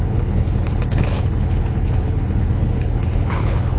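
Steady low engine rumble heard inside a parked truck's cab, with chewing and a few faint clicks over it.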